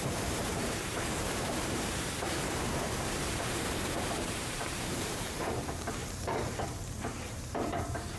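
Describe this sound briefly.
A water-soaked Grill Rescue scrubber pad pushed across a hot grill grate, the water hissing and sizzling into steam as it lifts off the baked-on crud.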